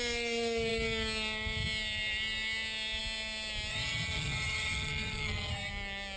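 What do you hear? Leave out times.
Cox model airplane engine, a tiny two-stroke glow engine, buzzing steadily as it flies on a homemade flying wing.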